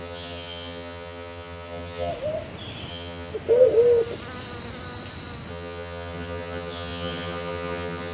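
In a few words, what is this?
pigeon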